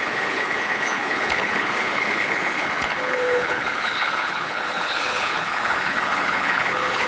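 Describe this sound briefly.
An overloaded diesel lorry running steadily as it descends a hairpin bend on a steep ghat road, with a few brief clicks along the way.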